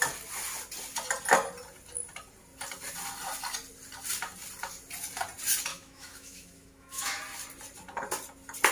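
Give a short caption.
Scattered clinks, clicks and knocks of a new two-burner glass-top gas stove being handled: its knobs turned and its brass burner caps and steel pan supports lifted and set down.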